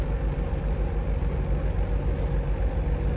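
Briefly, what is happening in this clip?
Optare Solo SR single-deck bus heard from inside the rear of its passenger saloon: a steady low engine and drivetrain rumble with a steady whine over it, and a few brief rattles from the interior.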